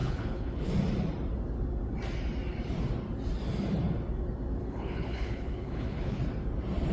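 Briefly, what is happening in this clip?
A man breathing with effort during a suspension-strap exercise.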